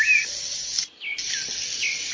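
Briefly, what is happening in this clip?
Small birds chirping and twittering in quick, repeated calls, over a high hiss that cuts in and out abruptly several times.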